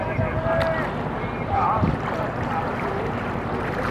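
Wooden rowboat being rowed with bamboo oars: oars working in their pins and water splashing, with a knock about halfway through, wind on the microphone and voices in the background.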